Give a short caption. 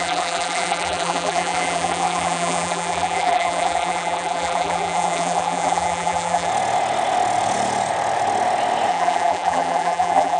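Radio-controlled model Hamm H 20i road rollers running, a steady idling-engine sound with a constant pitched hum.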